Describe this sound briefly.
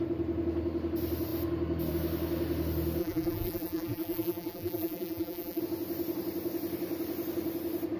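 Air compressor running with a steady hum, feeding a gravity-feed paint spray gun whose air hisses in short spurts as the trigger is pulled and released.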